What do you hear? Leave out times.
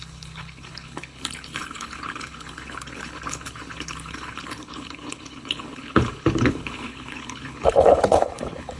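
Liquid being poured into a plastic bottle through a funnel.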